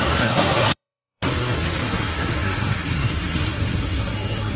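Steady outdoor background rumble and hiss with no clear single source, cut to dead silence for about half a second around a second in.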